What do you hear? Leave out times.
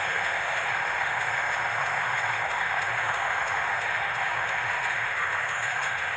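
Fire engine's diesel engine idling steadily, with a light regular ticking over it.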